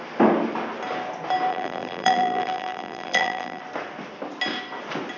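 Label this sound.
metal chime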